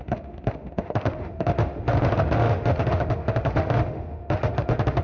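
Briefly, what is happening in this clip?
Fireworks display: aerial shells bursting in rapid, overlapping reports.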